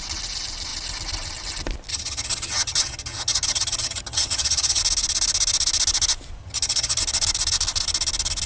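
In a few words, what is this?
coloring on paper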